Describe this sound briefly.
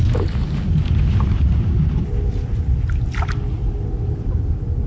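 Low rumble of water and wind around a fishing kayak.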